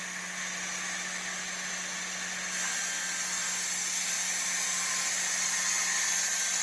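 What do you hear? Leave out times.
Altai 900 band sawmill running: a steady electric-motor hum under the noise of the band blade sawing lengthwise through a log.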